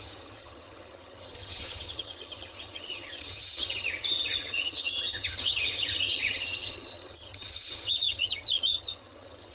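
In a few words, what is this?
birds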